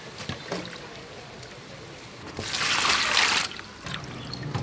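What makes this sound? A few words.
pouring water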